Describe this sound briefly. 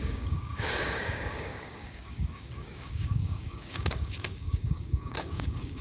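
Garden plants rustling as they are handled.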